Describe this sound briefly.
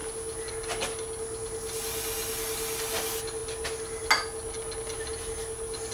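A lathe runs steadily with a hum and a high whine while sandpaper is pressed against a spinning cast Alumilite resin globe in three hissing passes.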